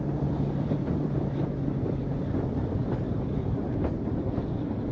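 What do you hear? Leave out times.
Twin Maybach diesel engines of a Class 42 'Warship' diesel-hydraulic locomotive working the train, a steady engine drone over carriage wheel noise and wind, heard from an open carriage window behind the locomotive.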